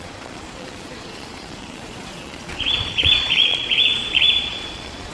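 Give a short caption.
Common blackbird calling in four bursts of short, sharp notes in quick series.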